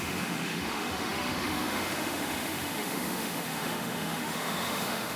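Street traffic noise with the steady low hum of a bus engine running close by.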